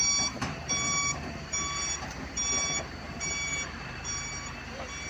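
Excavator travel alarm beeping steadily, about seven evenly spaced beeps a little over one a second, over the low, steady run of the Doosan DX225LCA's diesel engine as it tracks forward.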